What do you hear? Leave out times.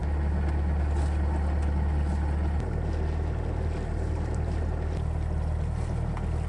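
Sailboat under way.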